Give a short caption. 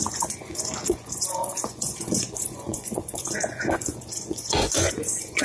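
Metal spoon stirring beef broth in a stainless steel pot.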